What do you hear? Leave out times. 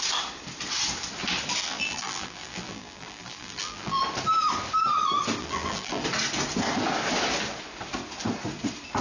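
Five-week-old golden retriever puppies whimpering with short, high whines in a few clusters, among scattered knocks and clicks as they scramble around plastic toys.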